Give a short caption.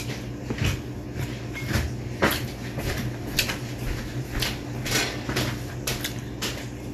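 Close-up eating sounds: chewing and lip smacks.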